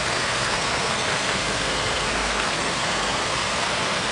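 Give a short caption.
Steady rain falling, a recorded rain ambience track playing as background.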